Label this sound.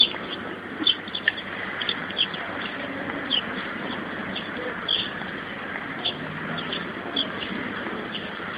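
bird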